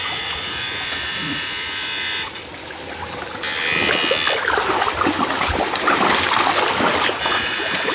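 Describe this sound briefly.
Susan 1030 electrofishing unit giving a high electrical whine that switches on and off several times, over water sloshing as it is worked through the water.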